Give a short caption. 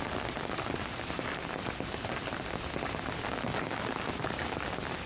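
Heavy downpour: dense, steady rain falling on a gravel path and the surrounding trees and undergrowth.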